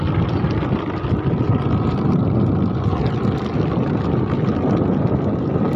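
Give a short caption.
Tractor engine and its towed chain trencher running steadily under load as the trencher cuts through soil.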